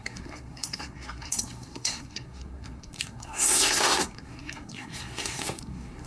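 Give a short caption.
Eating sounds of spicy cold jjamppong noodle soup.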